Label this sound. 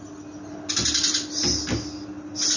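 sparrow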